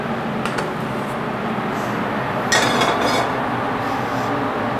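A metal pan and utensils clinking on a commercial gas range: a few light clicks, then a louder clatter about three seconds in, over a steady background hiss.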